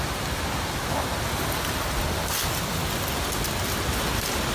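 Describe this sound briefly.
Steady outdoor hiss of a light breeze through leafy plants.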